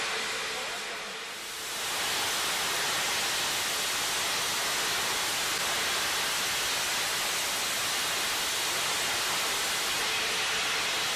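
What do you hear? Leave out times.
Steam locomotive letting off steam.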